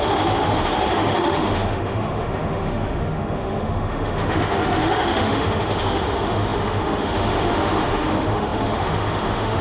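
Ride noise of a cable car gondola travelling along its cable: a steady mechanical rumble and hiss with a low hum, its higher hiss briefly falling away about two seconds in and returning about two seconds later.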